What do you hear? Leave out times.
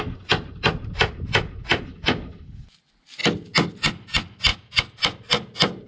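Claw hammer driving nails through old wooden floorboards into a wooden frame.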